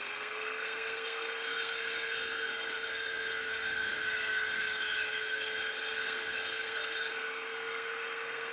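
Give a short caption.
A few sharp knocks.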